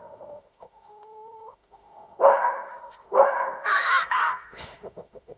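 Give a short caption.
Domestic hens and a hooded crow calling in a poultry yard.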